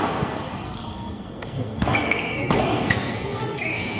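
Badminton doubles rally: several sharp racket strikes on the shuttlecock and short shoe squeaks on the court, with crowd noise in the background.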